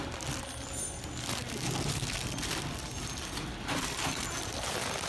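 Clear plastic bags around dolls crinkling as a hand pushes through them on the hooks, in several short bursts.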